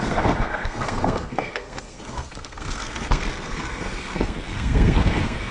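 Mountain bike riding down a rough, rocky trail: tyres rolling and crunching over rock and dirt, with repeated sharp knocks and rattles from the bike over the bumps. Wind rumbles on the microphone, heaviest about four and a half seconds in.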